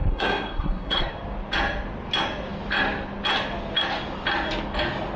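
Hammer blows on metal, about two a second in a steady run, each one ringing briefly, over a faint steady hum.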